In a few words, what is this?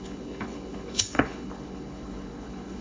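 lighter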